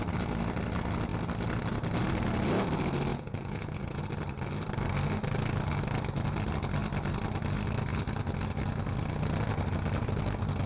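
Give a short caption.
Supercharged Mopar V8 of a nostalgia front-engine nitro dragster running very loud at a steady cackle.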